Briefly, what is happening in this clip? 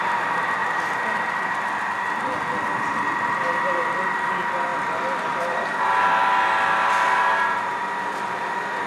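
Model train sound system sounding a diesel horn.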